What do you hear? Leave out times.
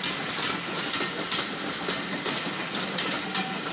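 Passenger coaches of a departing train rolling past, their wheels clicking over the rail joints in quick succession.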